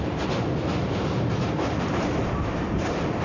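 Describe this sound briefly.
Passenger train coaches rolling over a steel truss bridge: a loud, dense rumble and clatter of wheels on the girder span.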